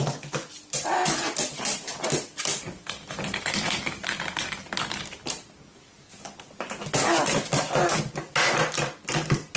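A crow's beak pecking and tapping fast at hard plastic objects and the floor: a dense run of sharp clicks and clatters that eases off briefly a little past the middle, then picks up again.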